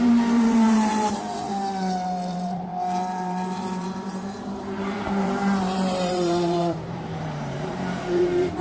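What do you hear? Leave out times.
Honda Integra Type-R race car's four-cylinder engine and loud exhaust at high revs as it passes. The pitch climbs.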